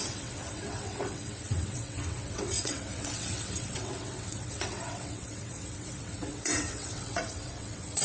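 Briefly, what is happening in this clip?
Steel tongs and a slotted skimmer clinking and knocking against stainless steel pots as fried jalebis are moved from the hot ghee into the sugar syrup and turned.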